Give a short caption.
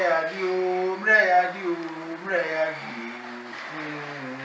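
A man's voice chanting, with sliding phrases and long held, drawn-out notes, and no drum strokes.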